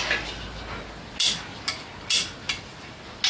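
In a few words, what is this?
torque wrench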